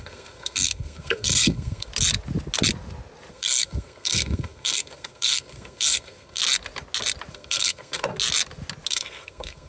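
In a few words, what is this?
ratchet wrench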